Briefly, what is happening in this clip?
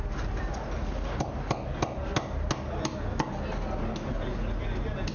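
Knife chopping through a croaker (mushka fish) being cut up: about a dozen sharp chops.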